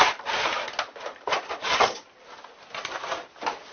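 Cardboard box and clear plastic packaging tray rubbing and scraping as the lap timer unit is slid out by hand. There are two louder scrapes in the first two seconds, then lighter rustling.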